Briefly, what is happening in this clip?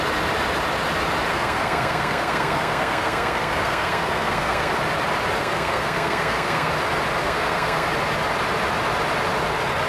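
Steady rushing noise of a Boeing 737 flight deck: airflow and ventilation hiss over a low hum, unbroken and even.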